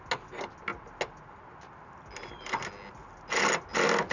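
Metal hand tools clicking and clinking as a socket extension and ratchet are handled. Three short, loud rasping bursts come near the end.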